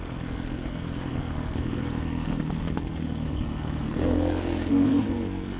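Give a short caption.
Dirt bike engine running on a trail ride, its pitch rising and falling over and over as the throttle is opened and closed.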